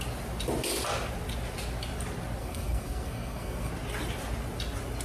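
Light clicks of scallop shells and utensils as people eat around a grill, with one brief louder rustle about half a second in, over a steady low hum.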